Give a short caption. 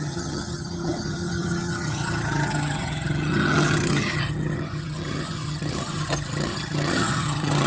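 Small motorcycle engine revving up and down repeatedly while the bike is ridden in wheelies; the pitch climbs and falls several times.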